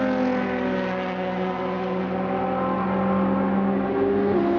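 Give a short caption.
Le Mans Series race cars, prototypes and GT cars, passing one after another at racing speed. Their engines are at high revs, several at once, and each engine note slides up and down in pitch as the car goes by and shifts gear.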